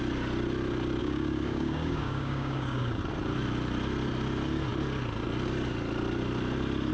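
KTM 350 EXC-F dirt bike's single-cylinder four-stroke engine running under load as the bike is ridden, its pitch rising and dipping with the throttle several times.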